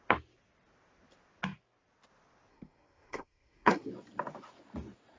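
Scattered short clicks and soft knocks, about seven over a few seconds, over a faint quiet line.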